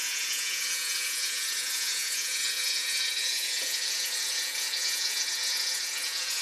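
Aerosol can of shaving cream spraying foam into a plastic bowl: a loud, steady hiss.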